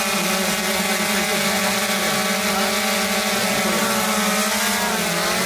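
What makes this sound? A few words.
drone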